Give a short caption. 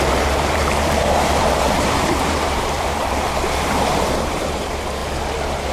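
Small sea waves lapping and washing, with a low steady hum underneath.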